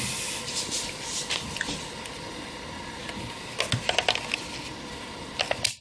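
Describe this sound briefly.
Light clicking and handling noise.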